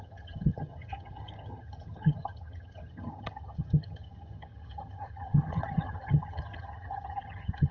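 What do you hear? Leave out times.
Underwater sound picked up by a mask-mounted camera during a freedive ascent: scattered clicks and gurgles over a faint steady whine.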